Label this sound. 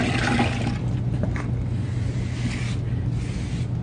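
sponge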